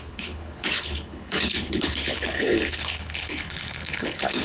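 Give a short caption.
Metal forks and a spoon clinking and scraping against plates while mixing sauced instant ramen noodles, an irregular run of clicks and scrapes.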